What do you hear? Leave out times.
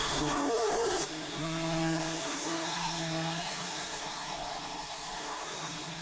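Electric random orbit sander spinning up and running steadily as it sands the old finish off a wooden tabletop with 80-grit paper.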